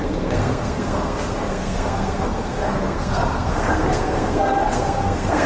Am Hof, Bonn, Deutschland - Passageway Uni Bonn
This large passageway has a very specific acoustics due to its baroque architecture with its marble floors and smooth walls.
Nordrhein-Westfalen, Deutschland, 24 August